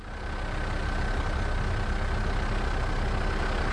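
Steady helicopter engine and rotor noise heard from aboard: a low rumble with a thin, steady whine above it, fading in at the very start.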